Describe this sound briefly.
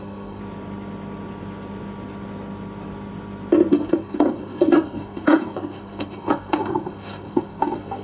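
A hard plastic basket clicking and knocking against the glass of a small terrarium as it is set inside and shifted into place.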